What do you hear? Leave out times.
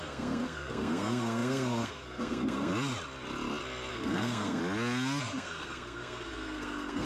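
Dirt bike engine under way, its pitch climbing and dropping over and over as the throttle is opened and closed, with brief dips where the rider comes off the gas.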